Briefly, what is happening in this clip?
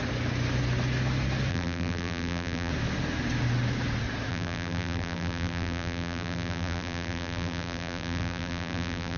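Steady low rumble of vehicle traffic, with an even hiss of rain falling on wet pavement.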